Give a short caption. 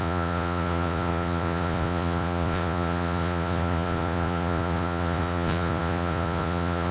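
Steady whirring of a running shop fan.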